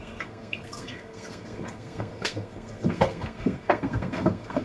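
A young Java macaque scrambling and leaping about a bathtub edge and wall: a quiet stretch, then from about three seconds in a flurry of irregular knocks and taps from its hands and feet.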